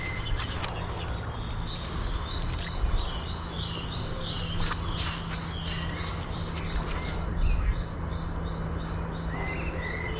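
A bird singing a long run of quick, repeated high chirps over a low rumble and a steady low hum.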